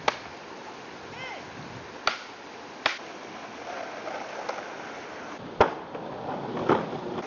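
Steady rush of water pouring over a concrete spillway, broken by several sharp clacks of skateboards hitting concrete, with a brief voice about one and a half seconds in.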